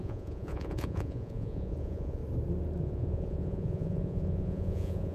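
Car driving, heard from inside the cabin: a steady low engine drone and road rumble, with a few short clicks about half a second in.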